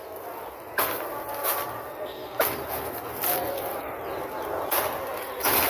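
Machete chopping into a felled banana trunk: about five sharp hacks, roughly a second apart, with a few lighter knocks between them.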